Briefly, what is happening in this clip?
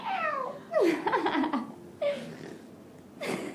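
Domestic cat meowing and yowling several times during rough play, each call sliding down in pitch.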